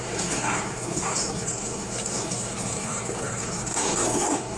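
Curry base simmering in an aluminium pot with a quiet, steady sizzle. About three and a half seconds in, a steel ladle clinks against the pot and scrapes as it stirs the curry, and it stirs again near the end.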